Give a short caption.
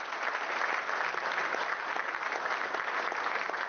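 Audience of seated people applauding steadily, many hands clapping at once, starting suddenly and carrying on without a break.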